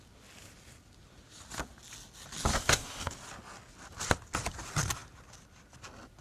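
Paper cards being handled on a tabletop: crinkling rustles and a few sharp taps and clicks in a cluster from about two to five seconds in.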